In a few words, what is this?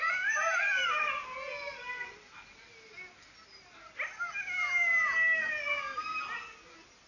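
sled dogs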